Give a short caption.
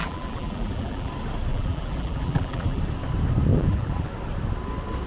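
Road traffic passing along a shopping street: a steady low rumble of cars and vans.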